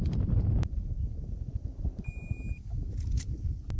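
Wind buffeting the microphone with a loud, uneven rumble on an open boat deck. A single sharp click sounds a little under a second in, and a short, high, steady beep about half a second long a little over two seconds in.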